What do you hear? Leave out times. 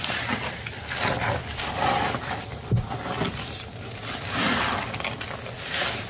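Gloved hands squishing and pressing wet, foamy recycled paste, making irregular wet squelches and crackles with small clicks between them, a few of them louder.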